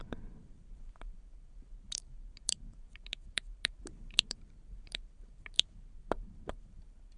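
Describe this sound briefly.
Close-miked ASMR mouth sounds.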